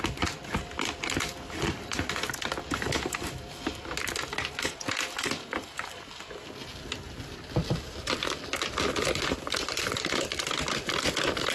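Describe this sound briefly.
Foil-laminate MRE drink-powder pouch crinkling and crackling as it is squeezed and shaken to empty chocolate protein powder into a plastic shaker cup.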